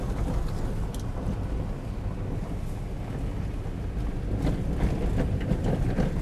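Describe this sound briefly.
Hyundai i10 driving on a gravel and dirt track, heard from inside the cabin: a steady low rumble of engine and tyres on loose gravel, with frequent small clicks and knocks.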